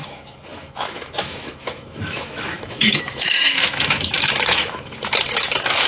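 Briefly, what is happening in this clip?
A fork clinking and scraping on a plate while a crisp toastie is cut and handled.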